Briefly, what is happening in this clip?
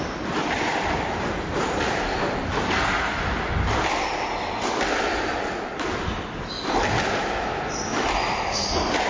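A squash rally: the ball is struck by rackets and smacks off the court walls in a quick, irregular run of sharp thuds.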